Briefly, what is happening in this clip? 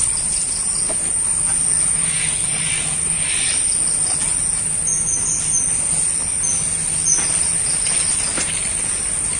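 Insects drone steadily at a high pitch in the trees.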